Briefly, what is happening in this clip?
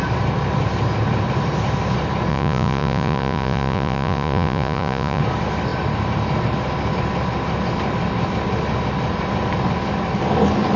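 NABI 40-foot transit bus's Cummins ISL9 inline-six diesel and ZF Ecolife automatic transmission under way, heard from the rear seats inside the bus.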